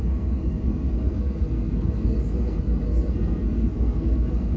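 Steady low rumble in the cabin of a Boeing 737-700 taxiing after landing, with its engines running and its wheels rolling on the taxiway.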